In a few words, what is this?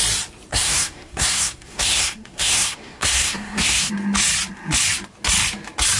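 sandpaper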